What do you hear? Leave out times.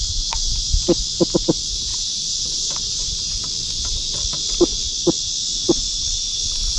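Steady high drone of insects from the surrounding marsh, with scattered close knocks, rustles and clicks as a gafftopsail catfish is handled and its line worked free by hand.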